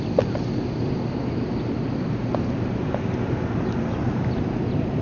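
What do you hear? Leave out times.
Footsteps of shoes on stone pavement.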